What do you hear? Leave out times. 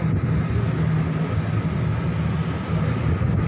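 Ship's machinery humming steadily: a constant low drone with a faint, steady higher whine above it.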